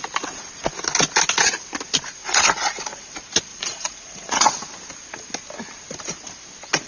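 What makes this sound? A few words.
knife on coconut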